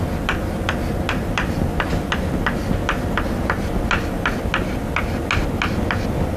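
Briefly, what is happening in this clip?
Chalk tapping on a blackboard.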